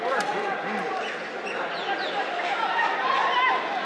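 Several voices calling out and chattering at once around a football pitch during play, none clearly worded, with a couple of sharp knocks, near the start and about a second in.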